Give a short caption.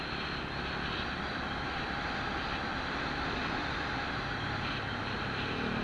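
Steady wind rush and road noise from a vehicle driving along a road, with a low engine hum underneath.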